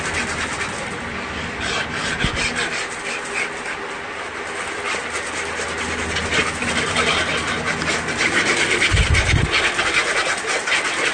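Soft scratching and squeezing as the fine tip of a plastic liquid-glue bottle is drawn over cardstock, with two low bumps, about two and a half seconds in and about nine and a half seconds in.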